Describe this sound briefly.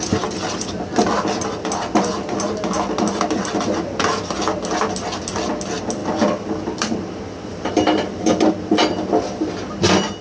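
Metal ladle scraping and knocking irregularly against a steel pot as thick ragi and jaggery batter is stirred on the stove.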